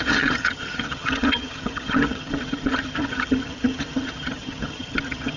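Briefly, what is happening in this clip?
Irregular knocks, scrapes and crunches on slushy lake ice as people kneel and move at an ice-fishing hole and haul a fish out onto the ice.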